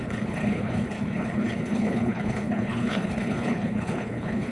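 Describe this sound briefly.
Pieces of petrified wood clinking and clacking against each other in a pile as they are handled, a few sharp knocks scattered through, over a steady low background hum.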